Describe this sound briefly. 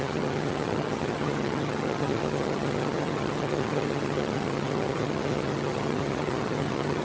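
Steady, unbroken rushing noise of flowing water.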